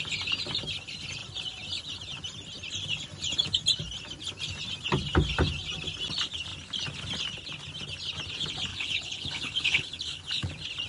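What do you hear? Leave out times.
A brood of junglefowl chicks and ducklings peeping continuously in a dense chorus of high chirps.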